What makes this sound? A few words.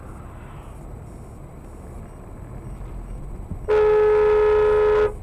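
car horn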